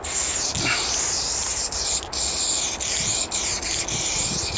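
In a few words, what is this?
spray can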